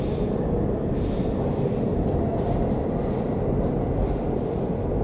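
Seoul Subway Line 4 D450 electric train, a new Dawonsys-built trainset on a test run, pulling out of the station behind the platform screen doors. A steady running noise with recurring high-pitched swells about once a second.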